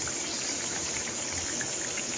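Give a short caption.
Breaded chicken nuggets deep-frying in hot oil: a steady sizzle with scattered small pops and crackles.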